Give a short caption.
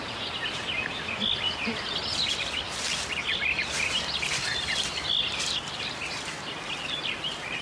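Many small songbirds chirping and singing at once in a forest, over a steady low hiss.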